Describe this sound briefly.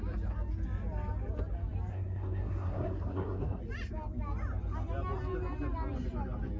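Several passengers talking at once, overlapping voices, over a steady low rumble from the cable car cabin running down the line.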